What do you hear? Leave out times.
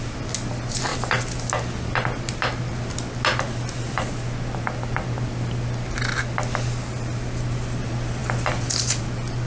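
Craft knife blade trimming soft polymer clay against a ceramic tile under patty paper: scattered sharp ticks and clicks, some in quick clusters, over a steady low hum.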